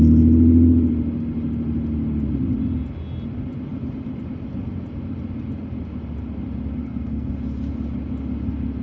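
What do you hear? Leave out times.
Car engine heard from inside the cabin: a steady low idle hum.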